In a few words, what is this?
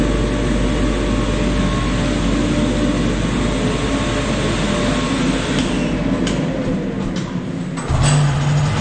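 snowmobile engine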